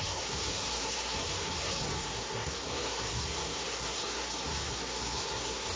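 Shrimp, onion and garlic sizzling in oil in a nonstick pan on an induction cooktop, with tongs stirring and scraping through them; a steady hiss, with a thin steady whine underneath.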